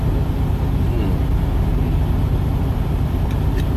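Steady low rumble of a truck's engine running, heard from inside the cab.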